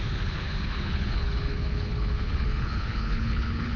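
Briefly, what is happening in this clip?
1998 Suzuki GSX-R 600 SRAD's inline-four engine running under way, its note rising slowly and later settling to steadier pitches as the speed changes, over a steady rush of wind and road noise.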